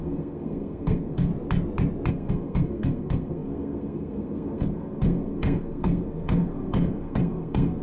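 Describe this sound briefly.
Hand hammer striking hot steel on an anvil to forge a letter opener.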